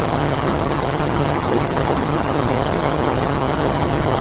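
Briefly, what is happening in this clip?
Shallow creek running over stones.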